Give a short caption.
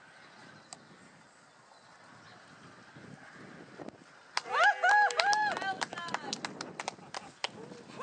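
A horse's hooves cantering over an all-weather arena surface, with wind buffeting the microphone.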